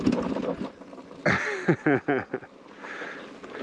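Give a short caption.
Rolling and clatter of a KTM 790 Rally motorcycle during a failed push-start.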